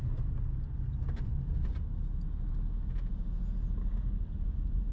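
Steady low rumble of a car's engine and tyres on the road, heard from inside the cabin while driving slowly, with a few faint clicks.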